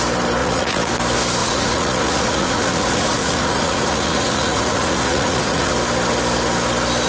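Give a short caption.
Aquarium pump humming steadily, a constant motor drone.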